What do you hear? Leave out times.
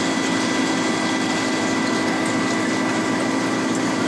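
Steady hum of reef-aquarium pumps with water circulating, a constant noisy wash carrying several even tones, including a thin high whine.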